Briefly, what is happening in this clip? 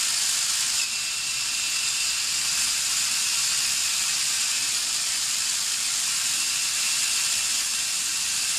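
Motorised Lego Technic drivetrain running: plastic gears and engine pistons whirring with a steady high hiss and a thin whine.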